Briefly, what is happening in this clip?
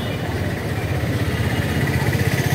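Busy street traffic of auto-rickshaws and other three-wheelers, with a steady low rumble.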